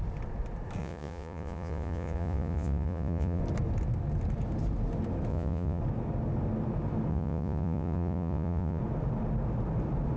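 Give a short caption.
Road and engine noise inside a moving car's cabin.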